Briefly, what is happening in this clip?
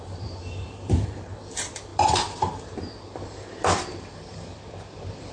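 Scattered knocks and clinks of kitchen utensils and cookware while tubers are cut and loaded into a cooking pot.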